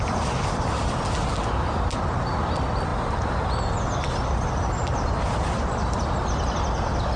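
Steady rushing background noise with a few sharp clicks, and a small bird chirping in two short runs of quick high notes.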